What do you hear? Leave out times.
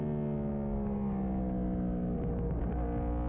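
2010 Yamaha YZF-R1's crossplane-crank inline-four, breathing through a Yoshimura slip-on muffler, under hard riding.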